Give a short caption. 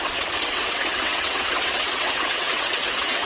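Small mountain stream trickling and splashing down a rocky channel over boulders, a steady even rush of water.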